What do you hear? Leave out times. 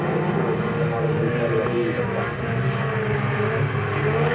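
Several folk-race cars racing on a circuit, their engines revving up and down over one another as the pack works through the corners.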